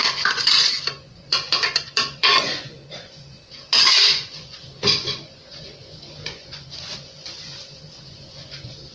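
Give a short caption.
Glass dessert bowls and a plastic blender jug clinking and clattering on a tabletop as shaved ice is poured and the bowls are handled.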